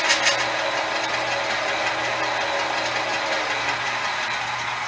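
Diesel engine idle sound played by the model locomotives' DCC sound decoders through small onboard speakers: a steady low hum, with a few light clicks at the start.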